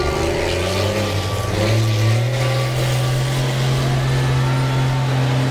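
School bus engines running on a dirt demolition-derby track. One engine revs up about one and a half seconds in and holds at a steady higher pitch.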